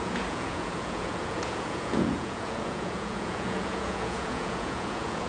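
Steady background noise, an even hum and hiss, with one short low bump about two seconds in.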